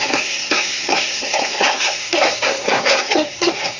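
A metal spatula scraping and knocking against a large metal pot as scrambled egg and vegetables are stirred together, in repeated strokes about three a second, over the steady sizzle of the food frying.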